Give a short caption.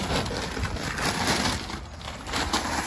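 Dry clay soil poured from a paper bag into a wheelbarrow.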